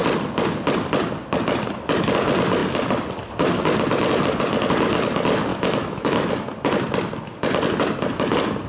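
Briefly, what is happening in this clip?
Professional aerial fireworks bursting almost overhead.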